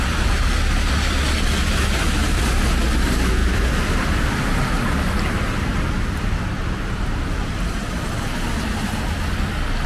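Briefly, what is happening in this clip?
City street traffic on wet asphalt: a steady hiss of tyres on the wet road over a low rumble.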